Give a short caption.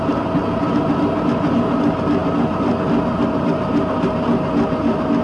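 Rail patrol vehicle running steadily along the track: a constant engine drone with a steady whine over the rumble of wheels on rail, and faint scattered ticks.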